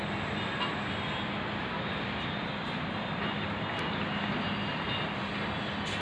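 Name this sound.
road traffic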